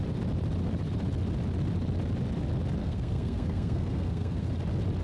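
Small single-engine propeller plane's engine running steadily, heard close from outside the fuselage, with a constant low hum under a heavy rush of propeller wash and wind.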